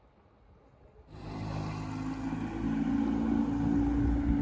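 Outboard motor of a flat-bottomed river boat running steadily under way. It starts abruptly about a second in, after a quiet stretch.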